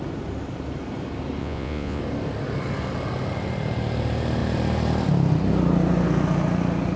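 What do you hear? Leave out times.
Motor-vehicle traffic.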